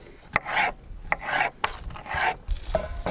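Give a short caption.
A knife slicing bell peppers on a wooden cutting board.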